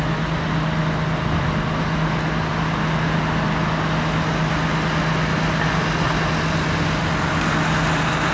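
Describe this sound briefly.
Steady rumble of road traffic on a viaduct overhead, with a constant low hum running through it.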